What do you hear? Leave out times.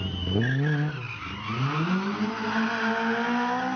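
Rally car engines revving hard.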